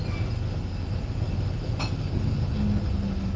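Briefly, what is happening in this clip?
Steady low rumble of a gas stove burner running under a large pot of simmering soup, with a few faint clicks.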